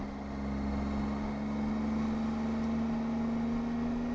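Triumph Tiger 800's three-cylinder engine running steadily under way, its pitch rising slowly as the motorcycle gathers speed.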